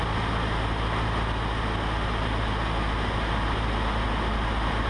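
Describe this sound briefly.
Cessna 152's four-cylinder Lycoming engine and propeller running steadily in flight, heard from inside the cabin.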